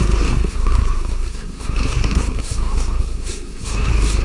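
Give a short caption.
Domestic cat purring steadily close to the microphone.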